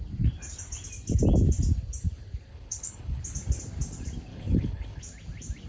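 Birds chirping, with a quick run of repeated chirps in the middle, over uneven low rumbling buffets on the microphone; the strongest buffet comes about a second in.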